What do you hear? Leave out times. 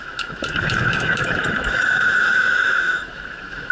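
Underwater sound picked up by a diver's action camera.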